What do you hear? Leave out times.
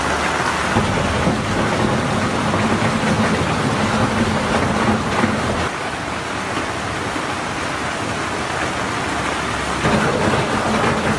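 Heavy rain pouring down in a dense, steady wash of noise that steps abruptly louder or quieter several times.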